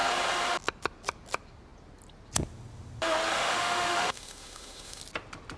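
Electric countertop blender motor running in two short pulses of about a second each, each cut off abruptly. Between them come a few sharp clicks and one louder knock. Near the end, light taps of a pestle in a ceramic mortar.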